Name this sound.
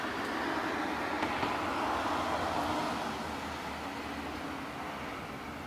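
bird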